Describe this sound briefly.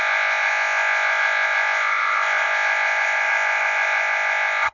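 Electric pet hair clippers running with a steady buzz while trimming the fur on a cat's paw.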